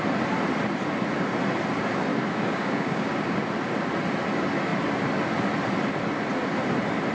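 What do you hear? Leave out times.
Steady engine and airflow noise inside an aircraft's cockpit in flight: an even drone with faint steady tones running through it, unchanging in pitch and level.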